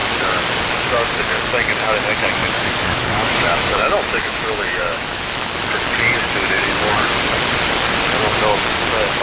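Shortwave receiver audio on the 75-metre AM band: steady heavy static and band noise, with a weak, barely readable voice transmission underneath it.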